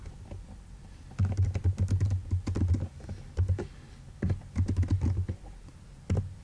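Typing on a computer keyboard: runs of quick keystrokes starting about a second in, broken by short pauses.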